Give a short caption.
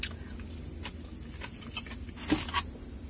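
Mouth smacking and chewing while eating fried chicken wings.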